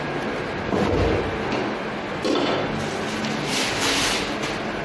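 Stainless steel pot and steamer insert being handled: two knocks about a second and a half apart, then a brief hissing scrape, as the glass lid is set onto the pot.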